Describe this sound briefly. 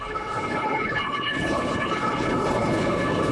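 Two-tone sirens of several fire engines on an emergency run, overlapping at different pitches, each switching back and forth between a high and a low note.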